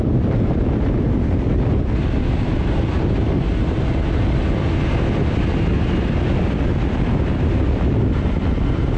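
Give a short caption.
Motorcycle on the move: steady wind rush buffeting the microphone, mixed with engine and tyre noise.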